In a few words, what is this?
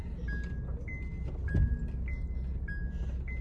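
reverse beeper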